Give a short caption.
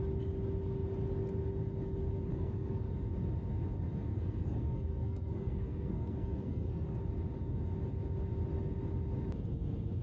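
Steady cabin noise of an Airbus A320neo on final approach, heard from a window seat over the wing: a low rumble of airflow and its Pratt & Whitney PW1100G geared turbofan engines.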